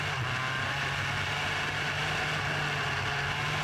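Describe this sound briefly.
Micro sprint car's engine running hard at racing speed, heard close up from onboard the car. It is loud and steady, with its pitch rising and falling slightly as the car goes through the laps.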